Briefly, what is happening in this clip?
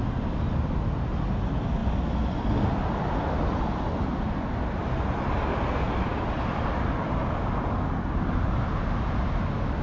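City street traffic.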